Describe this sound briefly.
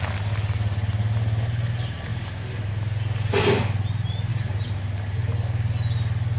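Steady low rumble.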